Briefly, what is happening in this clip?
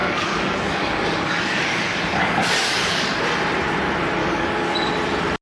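Steady factory machinery noise.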